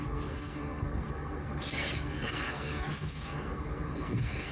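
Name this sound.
page turning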